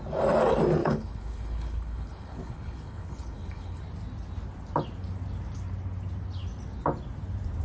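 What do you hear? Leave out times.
Kitchen knife slicing through hard-boiled eggs and striking a wooden cutting board.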